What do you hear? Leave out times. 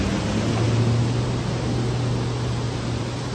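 Steady roar of a mountain torrent falling down a rocky waterfall.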